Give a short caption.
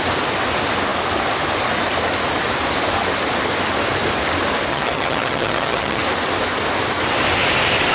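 Steady rushing of small waterfalls and cascades at an ice-edged mountain river spring.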